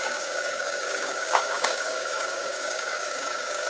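A few light metallic clicks as small aluminium lever parts and screws are handled against one another on a wooden workbench, heard over a steady hiss with a faint high whine.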